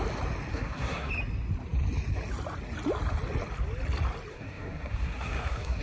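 Wind rumbling and buffeting on the microphone, with small waves lapping at the shore and a low thump near the end.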